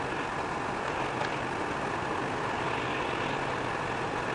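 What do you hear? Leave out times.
Steady car noise heard inside the cabin while driving on a wet road: engine and tyre hiss.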